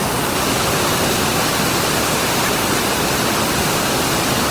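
Rushing water of a waterfall cascading over rock, a steady even hiss.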